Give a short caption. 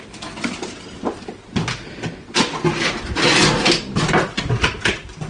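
Cardboard box flaps and cardboard packaging inserts being pulled open and handled.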